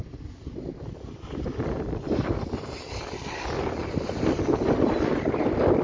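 Wind buffeting the microphone on a moving chairlift, a gusty rushing that swells steadily louder from about two seconds in.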